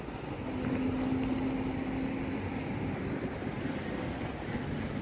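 Steady engine rumble mixed with wind on the microphone, with a short steady hum from about one to two and a half seconds in.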